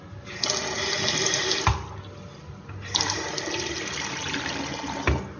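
Two-handle bathroom sink faucet turned on and off twice: water running into the basin for about a second and a half, then for about two seconds. Each run ends with a short thump as the water shuts off.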